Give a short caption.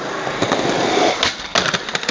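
Skateboards rolling on concrete, with many sharp clacks scattered throughout as boards pop, land and slap down on the ground.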